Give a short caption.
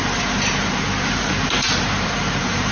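Steady low hum with a hiss, as of a kitchen appliance running.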